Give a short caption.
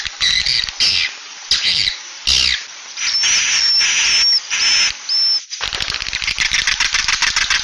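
Swiftlet calls: a dense, rapid chittering twitter of clicks and high chirps, looping on with brief breaks. It is the 'suara inap' roosting lure played in swiftlet houses to draw the birds in to roost.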